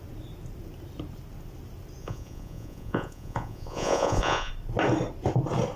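Glass baking dish being turned on a stone countertop while a silicone spatula spreads whipped cream in it: a string of short scrapes and knocks starting about two and a half seconds in, the loudest a sharp knock of glass near the middle.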